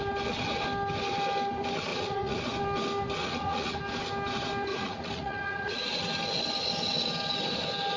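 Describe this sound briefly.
Wood lathe running while a hand-held turning tool cuts a large spinning wooden blank: a steady machine hum with a constant hiss of shavings being cut.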